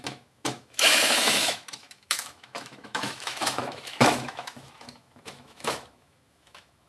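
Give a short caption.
Cordless screw gun running in short bursts, backing screws out to free a DVD drive from a TV's metal chassis.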